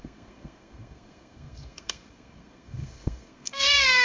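Soft low thumps and rumble, then near the end a domestic cat meows once, loudly, the call falling slightly in pitch.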